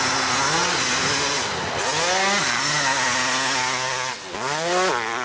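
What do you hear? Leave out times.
Hillclimb motorcycle engine revving hard under throttle as the bike climbs the hill.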